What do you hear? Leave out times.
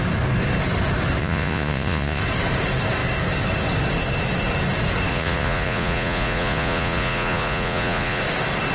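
Airbus A321's twin jet engines running as the airliner rolls along the runway: a steady rush of jet noise with a thin high whine over it.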